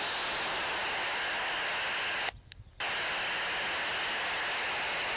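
Loud, steady FM receiver hiss from a Baofeng UV-5R handheld with its squelch open on the SO-50 satellite downlink, with no station coming through. About two and a half seconds in, the hiss cuts out for half a second, leaving a faint thin tone, then comes back.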